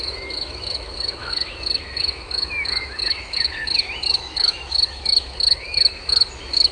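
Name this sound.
cricket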